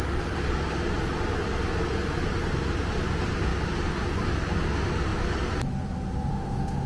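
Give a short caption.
Steady low rumble of a vehicle in motion.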